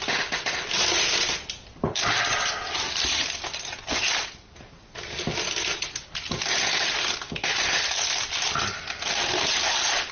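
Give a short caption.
Clear plastic bags around model-kit sprues crinkling and rustling in irregular bursts as the plastic sprues are handled and put back into the kit's cardboard box.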